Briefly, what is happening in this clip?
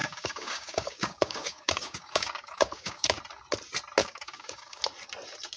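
Wooden turning stick knocking and scraping against a metal pot as stiff fufu dough is stirred, many irregular knocks.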